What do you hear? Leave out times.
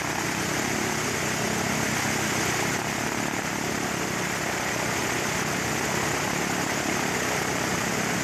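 Lockheed P-2V Neptune air tanker's Wright R-3350 radial piston engines running steadily on the ground, propellers turning.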